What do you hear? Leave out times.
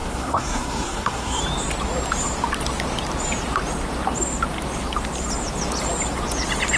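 Small waves lapping at a lake shore with many little splashes and clicks, and birds calling over it.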